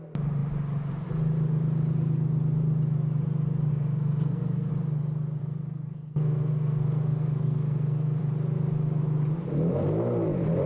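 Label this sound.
sports car engine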